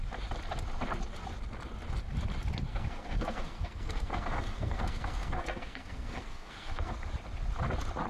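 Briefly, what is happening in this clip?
Mountain bike descending a rough dirt trail, with wind buffeting the action camera's microphone and the bike and tyres clattering over bumps in many short rattles.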